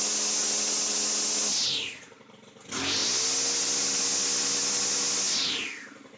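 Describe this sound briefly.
Small engine of a Stihl handheld shaft tool, just cold-started in sub-zero cold, revved hard at full throttle.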